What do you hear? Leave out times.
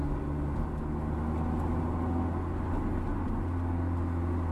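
Mercedes-AMG CLA45's turbocharged 2.0-litre four-cylinder engine and exhaust under way, the note climbing slowly as it accelerates and jumping sharply up or down a few times.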